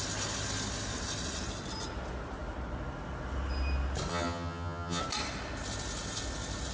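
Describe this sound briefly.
Seed counting machine running with a steady low hum.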